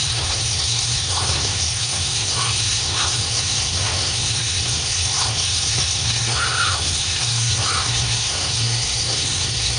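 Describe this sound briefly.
Automatic odd-form component insertion machine running: a steady hiss with short high whines at irregular intervals, over a low pulsing hum.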